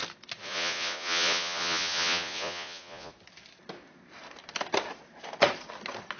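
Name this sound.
plastic wrap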